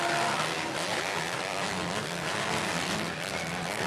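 Motocross dirt bike engines racing, their pitch rising and falling as the riders work the throttle and shift.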